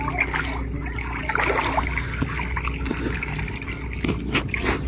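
Shallow seawater trickling, with a few light splashes scattered through.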